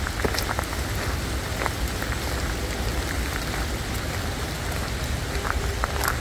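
Steady rain falling in a forest, with scattered single drops tapping close by.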